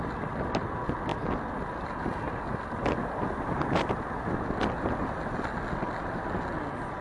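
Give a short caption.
Wind buffeting the microphone of a camera riding on a bicycle in city traffic, with road noise and frequent short clicks and knocks throughout.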